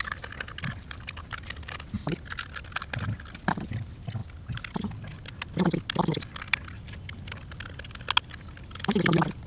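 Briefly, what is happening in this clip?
Scattered light metal clicks and taps of hand tools and small parts being worked at a truck's drive-axle hub studs.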